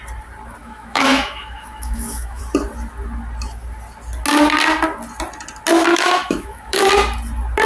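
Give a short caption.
Red LED pop tube fidget toy being pulled out and pushed back in, each stretch giving a short burst of popping plastic ribs with a falling pitch.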